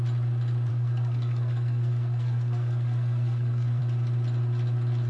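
South Bend 9A metal lathe running under power, belt-driven by a 3/4 horsepower, 1725 RPM Grizzly electric motor. It runs quietly, with a steady, even hum and no knocks.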